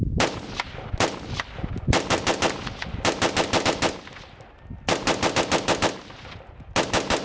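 Bushmaster XM15 AR-15 carbine firing: a few single shots, then four fast strings of about six to eight shots each at roughly eight shots a second. This is rapid semi-automatic fire.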